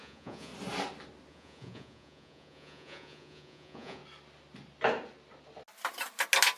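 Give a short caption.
Wooden pieces being handled and set down on a wooden workbench.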